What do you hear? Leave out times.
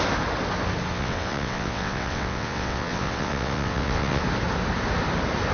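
Rough sea surf breaking and washing over shoreline boulders.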